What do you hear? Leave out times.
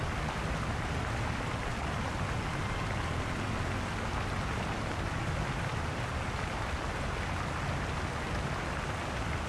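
Steady city traffic ambience: a low rumble of engines under an even hiss, with small swells now and then.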